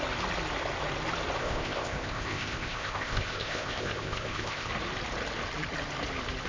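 Water gushing out of a pipe into a shallow stone-lined stream channel, a steady rushing and splashing flow.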